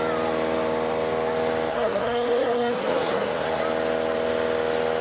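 A machine or engine running steadily at a constant speed, a loud even hum with no change in pitch or rhythm.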